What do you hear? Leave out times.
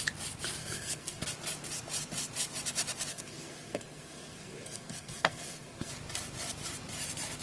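Craft materials and tools being handled on a desk: scattered sharp clicks and taps, with stretches of quick scratching or rubbing strokes, over a faint steady low hum.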